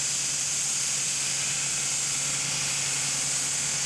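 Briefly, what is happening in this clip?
Concrete-cutting equipment running steadily.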